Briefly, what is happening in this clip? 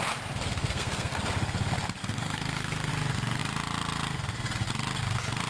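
Four-wheeler (ATV) engine running as it is ridden around on snow and ice, revving up and down with the throttle.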